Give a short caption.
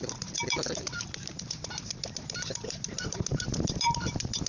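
Metal pestle pounding green olives in an iron mortar.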